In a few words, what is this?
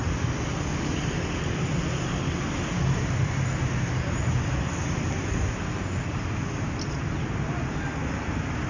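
traffic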